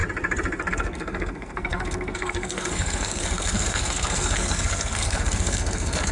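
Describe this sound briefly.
Powertrac Euro tractor's diesel engine running with an even, fast beat as the tractor works its rear blade through dry brush.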